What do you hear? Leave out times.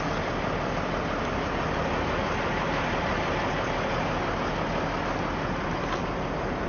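Steady, even rushing noise with a low hum underneath from the brine-making setup's water and pump, running while the hose is laid into the tank of rock salt.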